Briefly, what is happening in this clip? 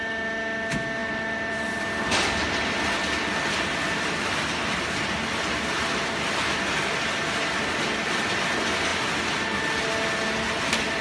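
Industrial cardboard shredder and horizontal hydraulic baler running, a steady machine drone with several held whining tones.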